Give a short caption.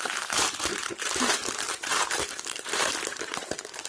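Clear plastic bag crinkling as it is handled and turned over in the hands, a dense run of irregular crackles. The bag holds a bundle of small bags of diamond-painting drills.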